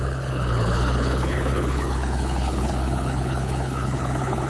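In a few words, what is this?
bulldozer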